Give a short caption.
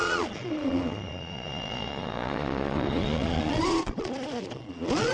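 A racing quadcopter's brushless motors and three-blade propellers whine as the pilot works the throttle, the pitch swinging up and down.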